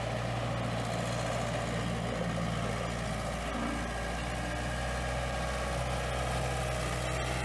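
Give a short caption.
1994 Case 1845C skid steer's four-cylinder diesel engine running steadily.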